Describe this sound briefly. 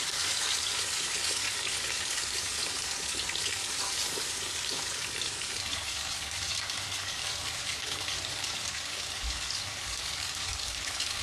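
Two marinated pomfret shallow-frying in hot oil with curry leaves, sizzling steadily, with occasional clicks of a slotted spoon against the pan as the fish are moved and turned.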